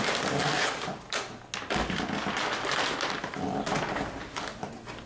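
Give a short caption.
Thin plastic bag crinkling and rustling as it is pulled off a rack server.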